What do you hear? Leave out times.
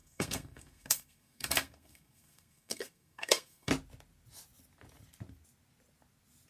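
Blue one-handed plastic bar clamps being ratcheted tight, released and set down, with wooden box parts knocked on the bench.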